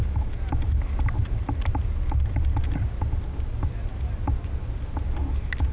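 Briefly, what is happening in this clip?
Wind buffeting the camera microphone as a fluttering low rumble, with faint clicks and ticks scattered through it.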